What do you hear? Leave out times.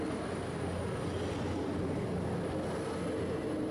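Two-car diesel multiple unit running past at speed.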